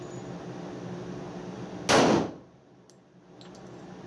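A single .45 ACP pistol shot from an ATI FXH-45 Moxie 1911-style pistol about two seconds in, with a short echo of an indoor range.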